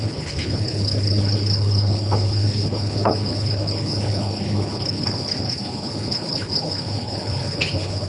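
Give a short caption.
Night insects chirping in a steady, high, pulsing trill, with occasional soft clinks of spoons on plates.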